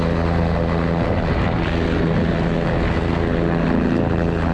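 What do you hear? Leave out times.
Helicopter's turbine engine and main rotor running steadily at close range, heard from the aircraft itself.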